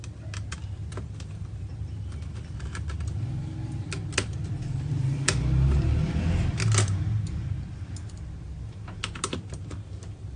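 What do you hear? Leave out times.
Scattered small clicks and taps of a screwdriver and tweezers on a laptop's screws and plastic-and-metal chassis as its motherboard screws are undone.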